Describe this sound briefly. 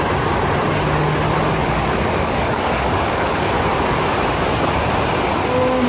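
Fast-flowing mountain river rushing over rocks.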